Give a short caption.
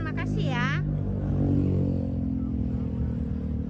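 A motor vehicle engine running steadily.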